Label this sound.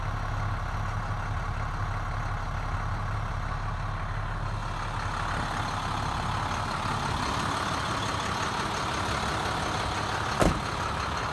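diesel engine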